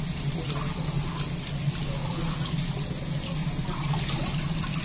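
Kitchen tap running into a stainless-steel sink as a bowl is rinsed by hand, with a few light knocks of dishware, over a steady low hum.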